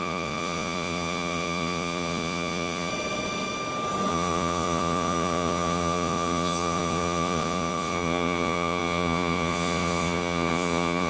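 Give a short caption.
Steady whine of machinery during a Boeing 777-300 landing gear swing test: several high steady tones over a rushing noise.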